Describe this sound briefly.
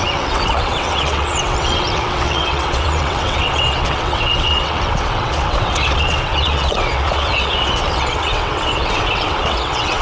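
Birds chirping and twittering in many short, busy calls over a steady low rumble, with a couple of sharp clicks.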